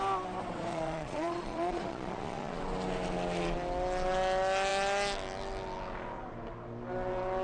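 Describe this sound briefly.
Several race car engines running hard on a circuit, their pitch climbing and dropping through gear changes as the cars pass.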